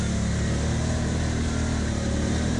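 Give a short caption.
ATV engines running under load, engine speed rising and falling, as a stuck Kawasaki Brute Force 750 quad is towed out of a mud hole on a steel cable by another quad.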